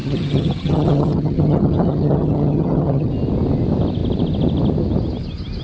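Wind buffeting the microphone in an uneven low rumble. A small bird's fast, high trill sounds over it twice, with a few short chirps near the end.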